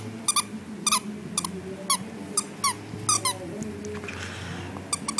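Squeaker inside a plush dog toy being chewed by a wire-haired fox terrier puppy. It gives short, sharp squeaks at an irregular pace, about fifteen in all, each dipping slightly in pitch, with a pause of about a second and a half near the end.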